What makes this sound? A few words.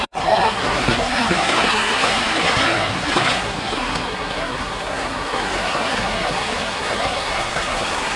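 sea waves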